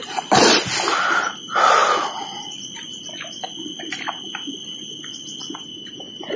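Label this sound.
ambience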